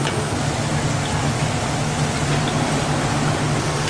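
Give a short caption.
Battered Korean fritters (twigim) sizzling steadily in a large fryer of hot oil. A few light metal clinks come from tongs and a wire mesh strainer as the fried pieces are lifted out.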